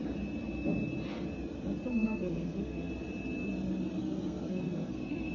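Steady machinery or air-handling hum with a thin, high, unchanging whine, inside the submarine's steel compartments, under people's voices talking.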